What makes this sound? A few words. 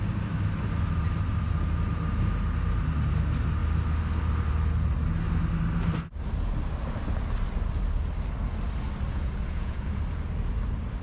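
wheel loader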